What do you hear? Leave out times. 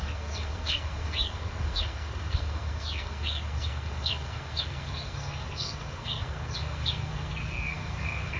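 Wild birds chirping: many short high chirps.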